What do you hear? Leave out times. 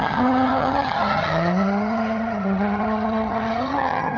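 A drift car's engine held at high revs.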